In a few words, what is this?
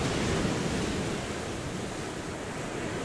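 ocean waves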